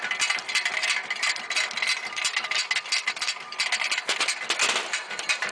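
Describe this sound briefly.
ZP27D rotary tablet press running and pressing salt tablets: a fast, steady clatter of the punches working, with the finished tablets dropping from the discharge chute.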